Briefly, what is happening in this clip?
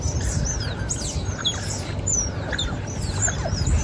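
Smooth-coated otters chirping and squeaking.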